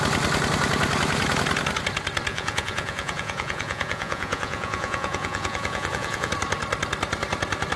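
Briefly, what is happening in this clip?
Kubota ZT155 single-cylinder diesel engine of a two-wheel walking tractor running with a rapid, even stream of firing pulses.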